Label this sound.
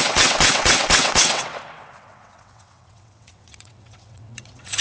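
rifle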